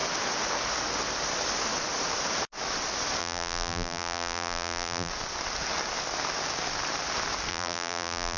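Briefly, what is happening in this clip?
Steady, loud hiss of a thunderstorm's rain and wind.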